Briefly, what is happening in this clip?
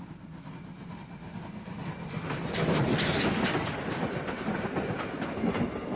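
Train running on rails, with rapid clicking and clatter.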